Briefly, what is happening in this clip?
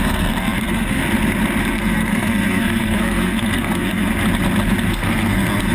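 ATV engine running at a steady speed while riding, with rushing noise on the vehicle-mounted camera.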